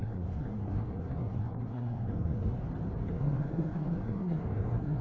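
Steady engine and road noise heard inside a moving car, a low continuous hum that swells a little about three and a half seconds in.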